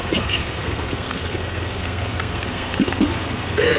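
Light rain hissing steadily, with a sharp thump right at the start, two short knocks about three seconds in and a brief voice near the end.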